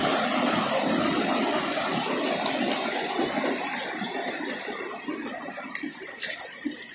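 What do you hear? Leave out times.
Running water of a rocky stream, a steady rush that slowly grows fainter, with scattered light clicks.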